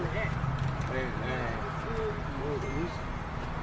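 Indistinct, low-level voices talking over a steady low hum.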